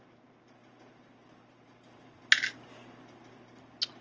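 Small hard plastic LEGO pieces clattering briefly on a hard surface about two and a half seconds in, a quick cluster of a few impacts, over a faint steady hum.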